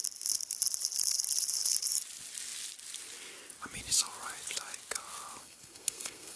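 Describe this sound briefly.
ASMR sponge sounds close to the microphone.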